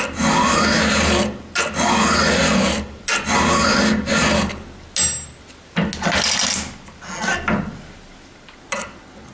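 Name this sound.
file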